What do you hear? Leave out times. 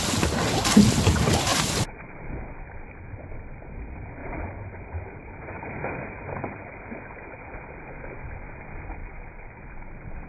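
Dragon boat paddles stroking through the water, with water rushing along the hull and wind on the microphone.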